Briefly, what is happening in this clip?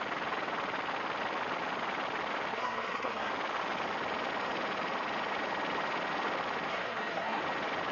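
Steady helicopter noise heard from on board the aircraft, with a faint steady high whine.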